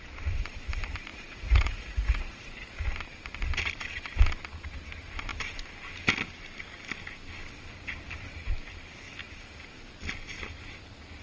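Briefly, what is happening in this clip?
Wind buffeting a GoPro Hero2 action camera's microphone in gusts, with scuffs and knocks of handling and movement in snow.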